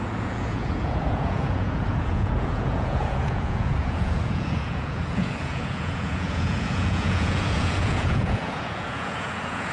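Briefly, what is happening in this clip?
Heavy diesel trucks driving past on a road, engines droning with tyre and road noise. The sound comes in several short clips.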